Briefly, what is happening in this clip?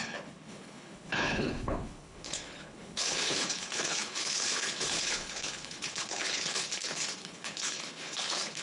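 A few knocks and clatters.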